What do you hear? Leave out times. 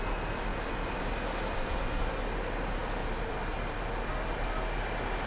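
A semi truck's diesel engine running, heard from inside the cab.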